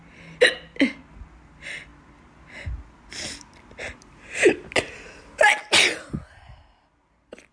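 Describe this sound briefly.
A woman with hiccups sneezing again and again.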